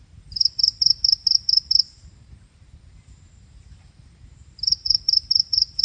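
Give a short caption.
A grass insect singing.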